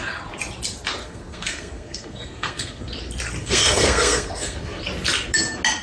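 Two people slurping and chewing stir-fried noodles, with chopsticks clicking against the bowls and tray. The loudest slurp comes about three and a half seconds in, and a few sharp clicks follow near the end.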